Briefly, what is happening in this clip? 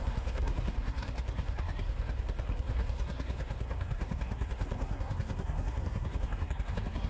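Tractor engine sound, a fast, steady chugging pulse from the toy tractor as it pulls the chained pickup. It grows louder.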